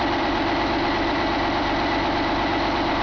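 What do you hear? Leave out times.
2011 Detroit Diesel DD13 inline-six diesel engine idling steadily while test-run on an engine stand.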